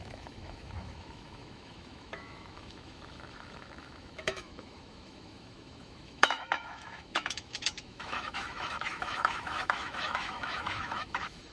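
A spoon clinking against a metal camping mug, then stirring quickly for about three seconds near the end, mixing powdered red ginseng and yam porridge into liquid.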